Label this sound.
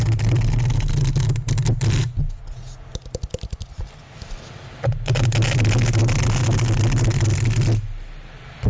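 hairbrush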